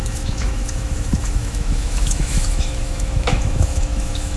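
Handling noise from a handheld phone being moved around a glass jar: a low rumble with scattered light knocks and taps, over a steady faint low hum.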